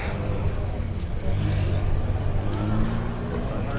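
A car engine idling steadily, with distant voices of people talking.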